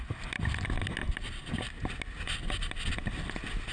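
BMX bike riding around a concrete bowl: a low rumble from the tyres on the concrete under a dense run of irregular clicks and rattling knocks from the bike.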